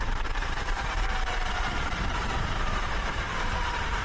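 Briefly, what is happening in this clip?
Sport motorcycle engine running at high revs in top gear, its note climbing slowly as speed builds, with heavy wind rush.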